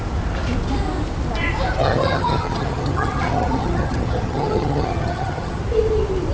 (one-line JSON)
{"title": "berlin wall of sound-heidkampgraben. j.dickens 020909", "latitude": "52.47", "longitude": "13.48", "altitude": "37", "timezone": "Europe/Berlin"}